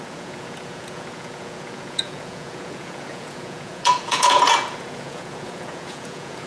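Brief clatter of small metal tools on a workbench: a cluster of sharp, ringing clicks a little past three and a half seconds in, with one faint tick before it. A steady fan hum runs underneath.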